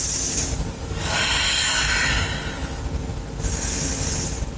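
A woman's slow, audible breathing through a yoga pose: three long breath sounds, in and out, each lasting about a second with short pauses between.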